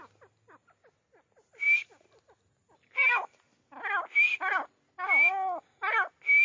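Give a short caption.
Grey francolin calling.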